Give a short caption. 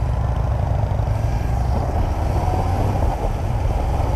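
Wind rushing over the microphone of a Honda CBF600 motorcycle on the move, a heavy, steady rumble, with the bike's inline-four engine running beneath it.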